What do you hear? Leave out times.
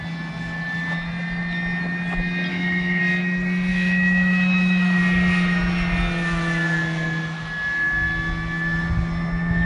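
Electric motor and propeller of a Flex Innovations RV8 G2 60E radio-controlled plane whining steadily in flight, its pitch drifting up and down as it passes overhead.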